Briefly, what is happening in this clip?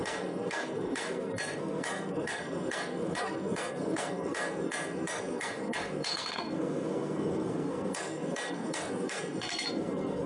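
Hand hammer striking a red-hot steel wakizashi blade, forged from a Nicholson file, on an anvil.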